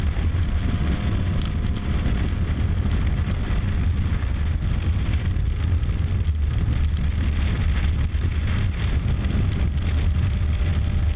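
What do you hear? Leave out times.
Steady wind rush buffeting the microphone over the low, even drone of the engine and tyres at highway cruising speed on a motorcycle, with a faint steady whine underneath.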